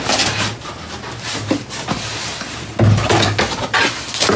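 Cardboard box flaps and stiff packing paper being handled and pulled aside: irregular rustling and scraping, with a louder knock or thump about three seconds in.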